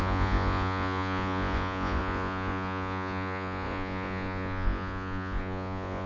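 Wind buffeting a microphone on a moving bicycle, a fluctuating low rumble over a steady hiss of road noise, with a few short knocks about four and a half to six seconds in.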